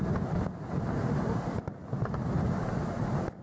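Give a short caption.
Fireworks display going off in a near-continuous loud rumble of booms, with frequent short dips between bursts.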